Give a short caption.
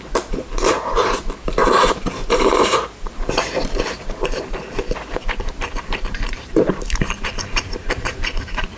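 Close-miked eating of spicy ramen noodles.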